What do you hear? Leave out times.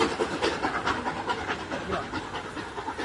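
Steam locomotive hauling a passenger train at speed, its exhaust beating in fast, even chuffs over the rumble of the train.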